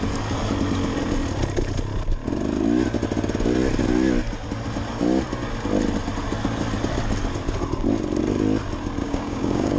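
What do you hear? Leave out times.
KTM 300XC two-stroke dirt bike engine under riding load, revving up and dropping back again and again as the throttle is opened and closed.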